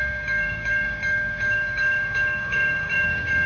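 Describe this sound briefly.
Freight train wheels squealing on a sharp curve.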